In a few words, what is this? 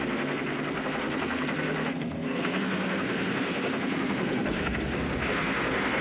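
machine gun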